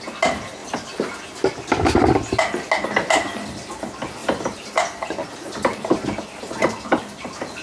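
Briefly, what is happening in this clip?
Scattered clicks and light knocks from small metal bearings and a 3D-printed plastic block being handled and set into a steel bench vise. A few of the knocks ring briefly.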